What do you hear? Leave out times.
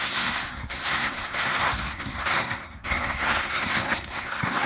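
Aluminium foil crinkling and rustling as it is wrapped in several layers around a whole chicken, with many small crackles and taps.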